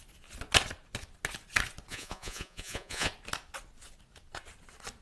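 A deck of tarot cards being shuffled and handled by hand: a run of irregular soft card clicks and flicks.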